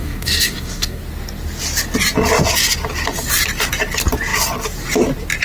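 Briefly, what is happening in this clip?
Trading cards being slid and flicked one by one from a stack in the hands: faint, irregular clicks and scrapes of card stock.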